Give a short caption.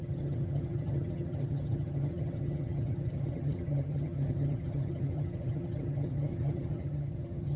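Cammed 331 cubic-inch small-block Ford stroker V8 (Comp XE274HR cam, short-tube headers, H-pipe with Flowmaster mufflers) idling steadily, giving a classic cammed pushrod exhaust sound.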